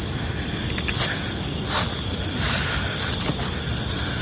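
Night insects, crickets among them, keeping up a steady high-pitched chirring, with a few soft clicks scattered through it.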